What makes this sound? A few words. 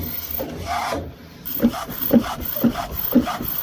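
printer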